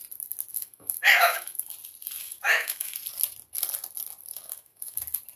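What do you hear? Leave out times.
Small plastic bags of diamond-painting drills crinkling and rustling in short, irregular bursts as fingers handle and open them.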